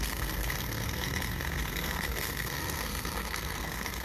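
MIG welding arc crackling steadily, throwing sparks, as a weld bead is run to join a 50 mm shaft.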